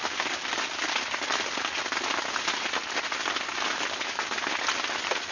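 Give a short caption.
Heavy rain pattering steadily on the fabric of an ice-fishing shelter, a dense, even hiss of countless small drops.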